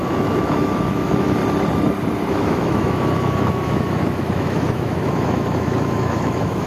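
A vehicle driving along at a steady speed: continuous engine and road noise with wind rumbling on the microphone, and a faint steady whine above it.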